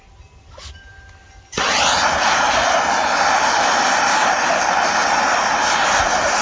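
Gas torch flame running with a loud, steady hissing roar. It starts abruptly about one and a half seconds in and stops suddenly about five seconds later.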